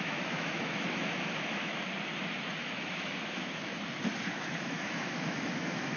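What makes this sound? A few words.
ocean waves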